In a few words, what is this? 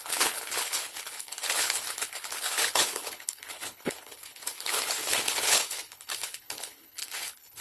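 plastic packaging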